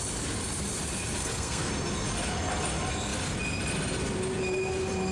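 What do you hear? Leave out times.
Freight train of covered hopper cars rolling slowly through a curve, steel wheels rumbling on the rails and squealing in steady high-pitched whines against the rail.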